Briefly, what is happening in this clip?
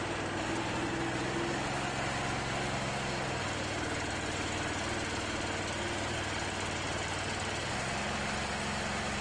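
Small engine of a homemade tractor running steadily while the tractor drives.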